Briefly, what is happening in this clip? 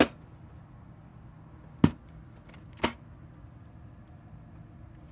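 Plastic VHS clamshell case being handled.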